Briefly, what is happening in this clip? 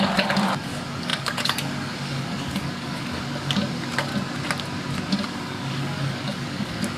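Stand mixer running, a steady motor hum with clattering from its gears and beater in the bowl.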